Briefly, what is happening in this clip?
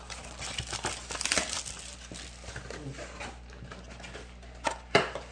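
Crinkly plastic wrapping on a trading-card mini box crackling and tearing as it is unwrapped by hand.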